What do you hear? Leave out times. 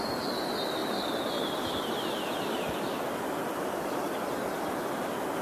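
A songbird's trill over steady outdoor rushing noise.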